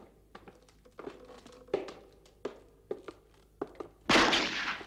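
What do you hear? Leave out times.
Automatic gunfire from submachine guns.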